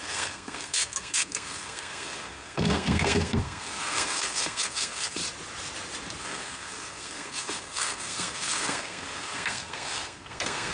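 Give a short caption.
A cloth rubbing across a wooden tabletop with a soft swishing hiss.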